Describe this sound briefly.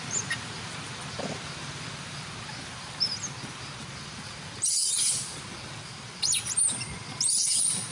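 Young macaques squealing: several short, shrill, high-pitched bursts.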